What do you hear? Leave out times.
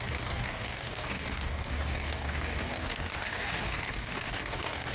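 Steady rain falling.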